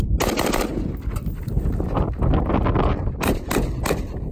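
Gunshots from a firearm in quick strings: about three shots half a second in and three more near three and a half seconds in. Wind rumbles on the microphone between the shots.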